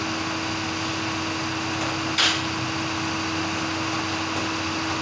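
Steady machine hum with a constant pitch under a noisy whir, like a running fan or compressor. A brief hiss about two and a half seconds in.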